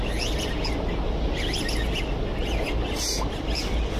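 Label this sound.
fishing reel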